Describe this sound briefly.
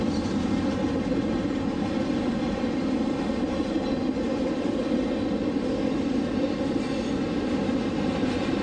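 Cars of a CSX intermodal freight train (double-stack containers and trailers on flatcars) rolling steadily past, wheels running on the rails.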